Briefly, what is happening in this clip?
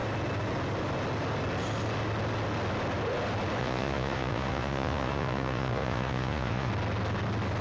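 Union Pacific freight train passing close by.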